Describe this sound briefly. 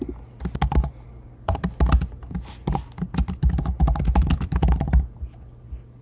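Typing on a computer keyboard.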